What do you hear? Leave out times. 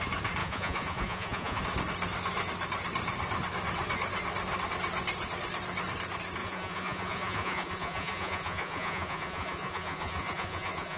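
Shantui bulldozer's diesel engine working steadily under load.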